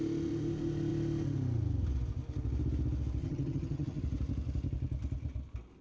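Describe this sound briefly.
Quad bike engine running loud.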